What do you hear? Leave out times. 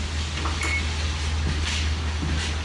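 Oven door and rack being handled.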